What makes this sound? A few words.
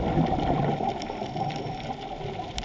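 underwater noise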